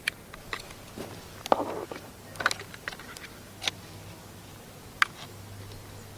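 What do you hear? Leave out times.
Irregular sharp clicks and light knocks from hands handling a plastic solar power bank and a folding solar panel.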